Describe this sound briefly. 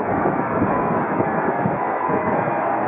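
Wind blowing on the microphone over a steady background rumble.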